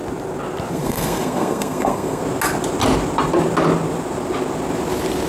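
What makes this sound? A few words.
multimeter switch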